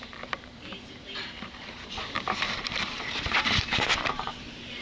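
Irregular clicks and scrapes, loudest in a quick cluster about three and a half to four seconds in: a cat's plastic cone collar knocking and scraping against a tile floor.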